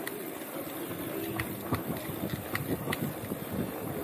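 Sunpeed Spark mountain bike rolling fast over a rough dirt road: steady tyre and wind noise, with irregular sharp clicks and knocks as the bike rattles over bumps.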